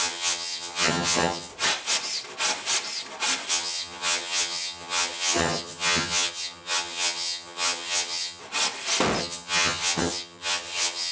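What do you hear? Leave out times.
Old 1930s butane-fuelled generator engine running, a steady, fast, rasping clatter of many rapid strokes.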